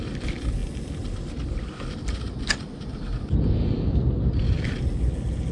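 Low, uneven rumble on the microphone, with a sharp click about two seconds in and another near the end.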